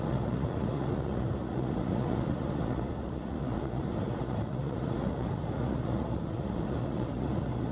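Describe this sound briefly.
Steady engine and road noise of a moving vehicle heard from inside the cabin through the windscreen.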